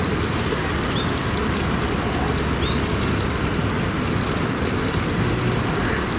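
Steady low outdoor background noise with a few faint, short high chirps, one near the start and one about two and a half seconds in.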